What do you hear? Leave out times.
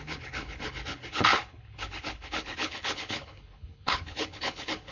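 Fruit being grated by hand on a flat metal grater: quick, rhythmic rasping strokes in runs broken by short pauses.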